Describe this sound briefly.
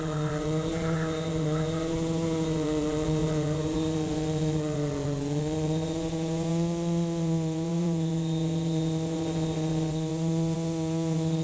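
Lumenier QAV540G quadcopter's four electric motors and propellers buzzing in flight, heard from the GoPro on board.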